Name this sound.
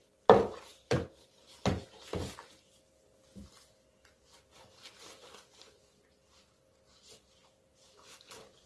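cat bath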